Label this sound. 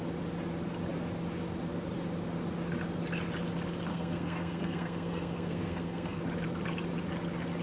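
pouring water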